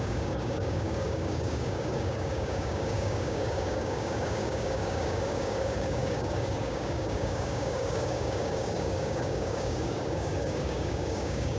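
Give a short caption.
Tatra KT3UA tram car running at speed, heard from inside the passenger saloon: a steady, loud rolling rumble of wheels on rails and running gear, unchanging throughout.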